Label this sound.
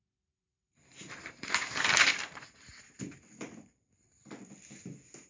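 paper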